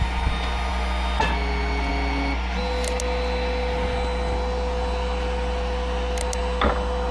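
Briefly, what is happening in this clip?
Snapmaker 2.0 with a 10 W laser module running during focus calibration.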